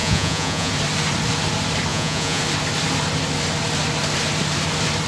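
Steady low hum of a moored ship's machinery, running under a constant wash of noise, with one faint knock about half a second in.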